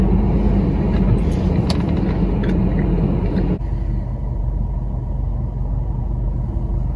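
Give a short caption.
Steady low hum of a car idling, heard inside the cabin.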